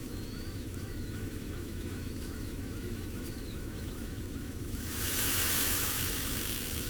Green Ln, Malton, UK - bee swarm ...
bee swarm ... xlr SASS on floor to Zoom F6 ... this according to a local bee keeper was a swarm ... the bees were smeared on the outside of the hive ... he said the queen would be in the middle of the mass ... they had swarmed as the hive might have been too small for the colony ..? the combs were full ..? the old queen had died ..? the new queen had killed her siblings ... would then having a mating flight before being led to a new site ... the first three minutes have the swarm buzzing in waves ... before general bee swarm buzzing ... some sounds are specific to the queens ... called quacking and tooting ... one sound is to quiet the swarm so the other queen can be located and stung to death ...
England, United Kingdom, 8 July 2020, 07:00